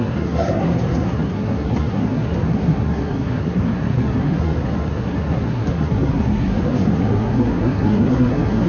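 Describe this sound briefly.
Onboard running noise of a Vlocity diesel multiple unit: a steady engine and wheel-on-rail rumble.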